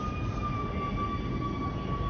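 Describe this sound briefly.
Bombardier R62A subway train on the 6 line pulling into the station and braking, with a loud steady rumble.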